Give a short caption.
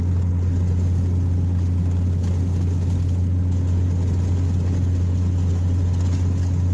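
Vehicle engine and road noise heard from inside the cab while driving.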